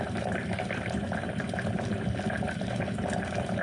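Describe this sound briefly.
Vegetable soup simmering in a lidded cast-aluminium Dutch pot, a faint, steady bubbling with small ticks.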